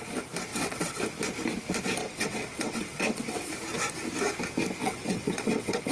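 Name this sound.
hand drill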